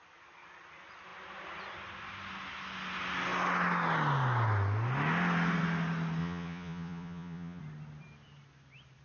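Renault Clio Sport 172's four-cylinder engine through an EPS sport exhaust, driving past. The engine note swells to its loudest about three and a half seconds in, dips in pitch and comes back up, then fades steadily as the car drives away. The owner finds this exhaust a little too loud.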